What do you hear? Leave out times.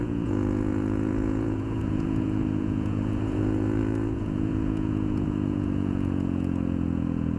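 Honda CRF150L's single-cylinder four-stroke engine running through a Norifumi RV1 aftermarket exhaust while riding. The note climbs and drops several times as the bike accelerates through the gears and eases off.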